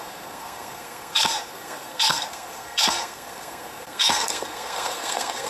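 Airsoft gun firing single shots: four sharp cracks, under a second apart, between about one and four seconds in, with faint clicks after.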